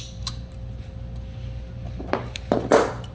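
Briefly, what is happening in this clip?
Sharp metal clicks from cheap imitation Knipex Cobra slip-joint pliers as their stiff adjustment mechanism is worked by hand.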